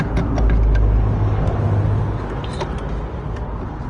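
Low rumble of a passing vehicle, loudest about a second in, with a few light metallic clicks of a wrench being worked onto a brake line nut at the master cylinder.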